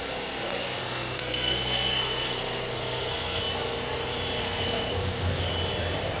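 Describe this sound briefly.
Shanghai Metro train approaching along the platform behind the screen doors.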